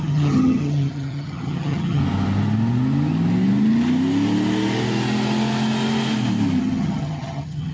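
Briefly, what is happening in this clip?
Off-road vehicle engines revving up and down over and over.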